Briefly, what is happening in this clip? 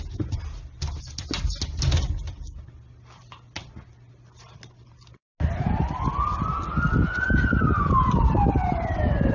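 Light taps and scratches from a puppy's paws against a mirror, dying away to near silence.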